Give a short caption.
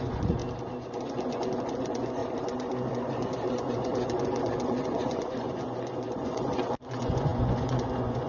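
Golf cart running as it drives.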